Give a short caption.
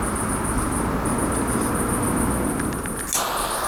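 Crickets chirping faintly in a pulsing high trill.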